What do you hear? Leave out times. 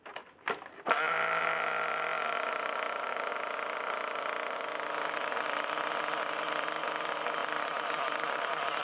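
HPI Firestorm RC truck's small nitro engine starting from cold.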